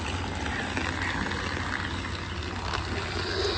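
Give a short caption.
00 gauge model steam locomotive running along garden railway track: a steady low hum from its small electric motor with the faint rolling of wheels on the rails.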